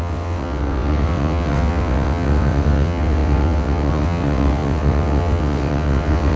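Steady low rumble and hiss of city street traffic, with a faint tick about one and a half seconds in.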